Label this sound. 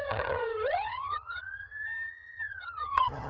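siren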